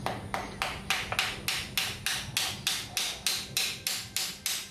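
A wooden concrete form being struck again and again with a piece of wood: a fast, even run of sharp knocks, about four a second, that grows louder after the first second.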